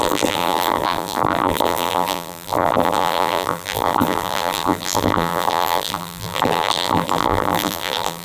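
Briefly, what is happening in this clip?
Plastic piping bag squeezing strawberry mascarpone cream onto a sponge cake layer: soft squishes and crinkles with scattered small clicks.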